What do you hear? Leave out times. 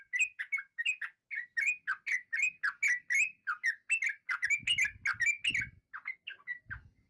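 Yellow-vented bulbuls (trucuk) calling in fast, loud runs of short chattering notes, in several bursts with short pauses, as in a fighting exchange between birds.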